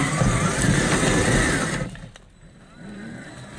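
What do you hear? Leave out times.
1/10-scale RC crawler's 550 electric motor and two-speed transmission whining as it climbs rock, the pitch wavering with the throttle.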